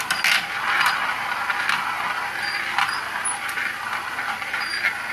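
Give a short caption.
Glass marbles rolling and clattering through plastic marble-run track pieces.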